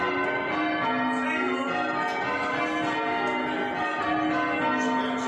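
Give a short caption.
A ring of six church bells rung full circle by hand, the bells striking one after another in a steady, continuous sequence of changes, heard from the ringing chamber below the bells. The ring was newly restored after more than a century out of use.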